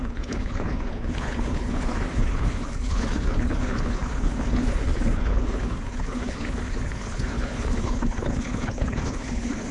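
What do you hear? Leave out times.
Kona Honzo hardtail mountain bike riding down a dirt singletrack: steady wind rush over a chest-mounted action camera's microphone, with tyre noise on dirt and leaves and a constant patter of small knocks and rattles from the bike over the bumps.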